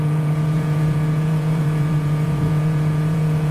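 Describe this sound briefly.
Motorboat engine running at a steady cruising speed: a constant droning hum that holds one pitch.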